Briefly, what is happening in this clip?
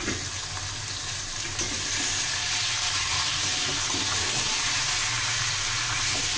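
Marinated chicken pieces frying in hot oil in an aluminium kadai, stirred with a metal spatula.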